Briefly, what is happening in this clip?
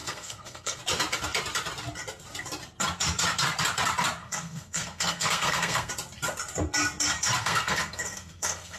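Small wire whisk beating a batter of egg and milk in a stainless steel bowl: fast, continuous clicking and rattling of metal on metal, with a few brief pauses.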